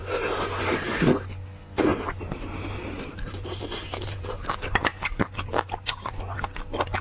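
Wet sucking and slurping at a braised marrow bone to draw the marrow out, in two long pulls during the first half, then chewing with many quick wet mouth clicks.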